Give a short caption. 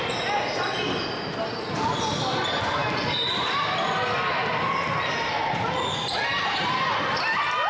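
Indoor volleyball play in a gym: the ball being struck and hitting the floor, players calling to each other and spectators talking, all echoing in the large hall. Short high squeaks or whistle tones come several times.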